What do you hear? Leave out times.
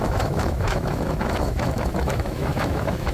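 Motor vehicle engine running steadily, with a low rumble whose pitch drifts slightly up and down.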